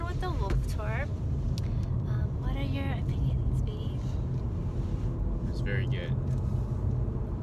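Road noise heard inside a moving car's cabin: a steady low rumble of engine and tyres.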